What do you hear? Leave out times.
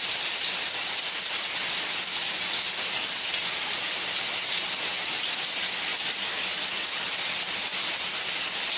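Steady rain: an even, unbroken hiss flecked with the faint patter of single drops.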